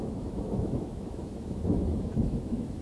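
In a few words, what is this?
thunder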